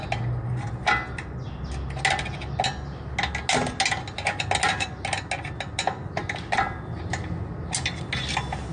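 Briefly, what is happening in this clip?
A screwdriver clicking and clinking against the metal of a rear wheel hub and drum-type handbrake shoe assembly as it is worked in behind the hub.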